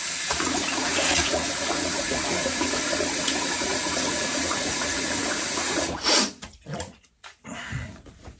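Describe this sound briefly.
Bathroom tap running into a sink while cold water is splashed onto the face with the hands.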